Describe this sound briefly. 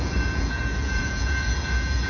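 Amtrak passenger train running on the rails, with a steady high-pitched wheel squeal over a constant low rumble.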